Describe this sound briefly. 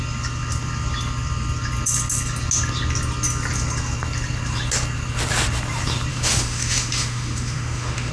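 Cat eating treats from a plastic puzzle feeder: scattered small clicks and mouth smacks from chewing and licking.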